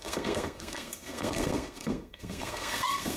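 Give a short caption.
Large cardboard box being handled and shifted on the floor.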